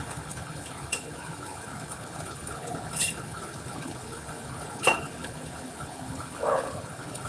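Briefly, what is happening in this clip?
Chopped onions, curry leaves and green chillies sizzling steadily in hot oil in a pot.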